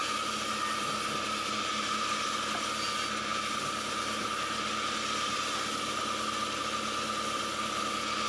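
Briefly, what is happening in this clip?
Large sawmill band saw running steadily with a constant high whine, its blade cutting through acacia logs being fed by hand.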